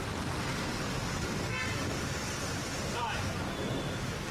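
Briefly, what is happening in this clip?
Road traffic.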